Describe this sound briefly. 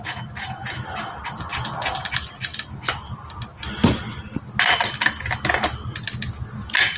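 Scattered clicks, knocks and a few short scraping strokes of hands working on an old Husqvarna 444 SE chainsaw as it is primed with a little petrol for a starting attempt; no engine running.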